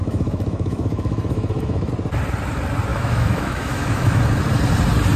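Motorcycle engines running at a steady cruising speed in a group ride, with a rhythmic low rumble and wind hiss. The sound changes abruptly a little over two seconds in, with more hiss afterwards.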